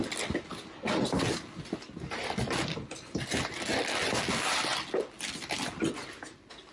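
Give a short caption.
Ruggable rug pad and washable rug cover being unrolled, dragged and spread over a wood floor.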